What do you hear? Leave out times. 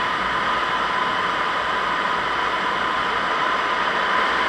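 Steady rushing airflow noise of a Zugvogel 3a glider in gliding flight, with a thin steady whistle running through it.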